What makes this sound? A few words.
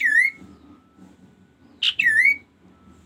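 songbird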